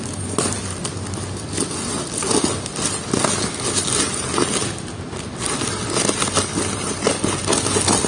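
Scissors snipping through a plastic courier bag, with the plastic crinkling and tearing as it is cut and pulled open; faint, with scattered sharp clicks.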